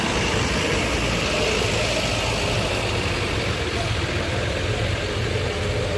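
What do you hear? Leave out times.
Large tour bus engine running close by, a steady low rumble.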